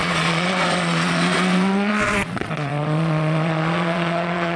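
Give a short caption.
Rally car engines at full throttle as cars pass one after another, the revs climbing and dropping sharply again and again with gear changes and lifts off the throttle. One of them is a Subaru Impreza rally car.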